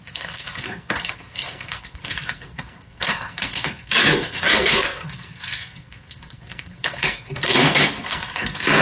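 Packing tape, foil gift-wrap paper and tissue paper being torn and crinkled by hand as a box is opened. It comes as a series of short ripping and rustling bursts, loudest in the second half.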